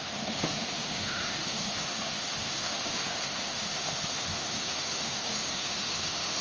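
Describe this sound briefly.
Chicken-filled wheat-flour pastries deep-frying in hot oil in a pan: a steady sizzle, with occasional sharp clicks and pops.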